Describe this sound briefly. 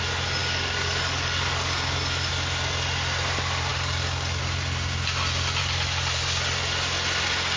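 BMW Z4 M's supercharged straight-six engine idling steadily.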